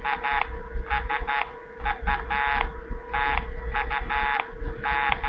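Homemade 555-timer Morse code practice oscillator sounding through its small 8-ohm speaker as the key is tapped: a buzzy tone keyed on and off in short and longer beeps, dits and dahs in uneven groups. The tone is pitched lower than real Morse because of the circuit's 0.22 timing capacitor.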